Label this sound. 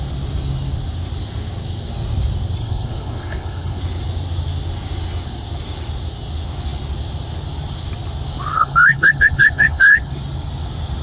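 whistle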